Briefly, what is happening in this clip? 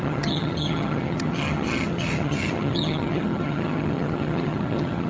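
A Yamaha 150 outboard on a center-console boat running steadily at low speed, a low even hum. Birds call over it, with a few short chirps and rapid strings of repeated calls.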